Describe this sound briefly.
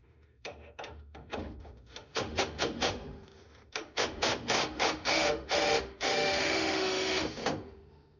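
Cordless Makita impact driver hammering in bursts on a lower control arm bolt that is seized in its bushing.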